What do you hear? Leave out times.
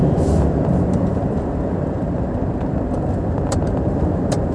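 Car driving at speed on a highway: steady engine and tyre road noise that swells and eases.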